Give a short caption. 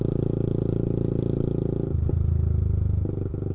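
Motorcycle engine running steadily as the bike rides along.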